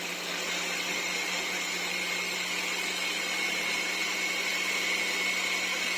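Countertop blender motor running steadily at speed, churning juice and solid food into a thick purée, with a constant high tone over the motor hum.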